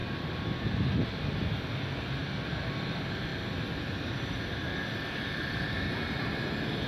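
Steady outdoor city background noise: a continuous rumble of road traffic, with a small bump about a second in.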